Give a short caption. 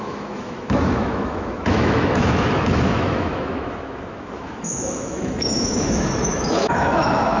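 Basketball game on an indoor hardwood-style court.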